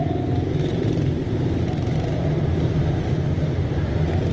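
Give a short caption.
Small minibike engines running as the onboard rider moves among other minibikes, with steady low-pitched noise on the bike-mounted camera's microphone.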